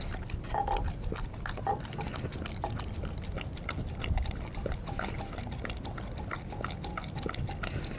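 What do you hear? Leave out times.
Australian Kelpie eating from a glass bowl.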